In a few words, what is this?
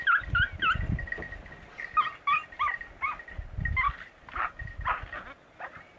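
dog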